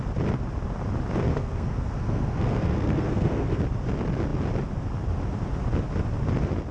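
Airflow rushing over a camera mounted under the wing of a light aircraft in flight, buffeting the microphone: a loud, unbroken wind rush heaviest in the low end.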